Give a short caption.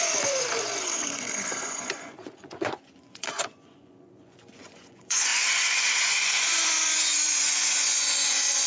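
Handheld angle grinder grinding steel, the motor's pitch shifting as the disc is pressed into the work.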